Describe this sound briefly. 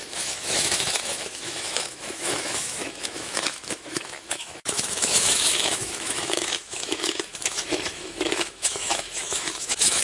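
Shaved ice being bitten and crunched between the teeth, a dense, continuous run of crisp crackles and scrapes.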